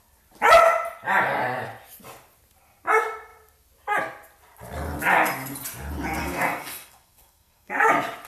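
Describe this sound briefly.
A Doberman and a brindle puppy in rough play: a run of growls and sharp barks.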